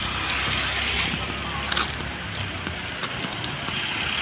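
Steady outdoor background noise: a low rumble and hiss, with a few faint ticks.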